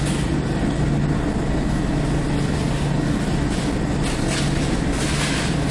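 Steady low background hum of machinery, like air conditioning or refrigeration, with a couple of soft rustles and one sharp click near the end.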